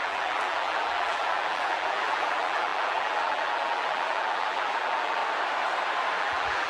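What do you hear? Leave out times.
A congregation praying aloud all at once, their many voices merging into a steady wash of sound with no single voice standing out.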